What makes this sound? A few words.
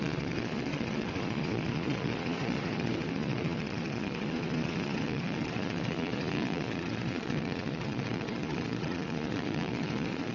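thresher engine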